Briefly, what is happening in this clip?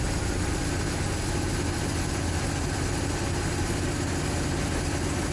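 1978 MGB's four-cylinder B-series engine idling steadily on twin SU carburettors while the mixture screw is being set, the engine note shifting slightly as the fuel mixture changes.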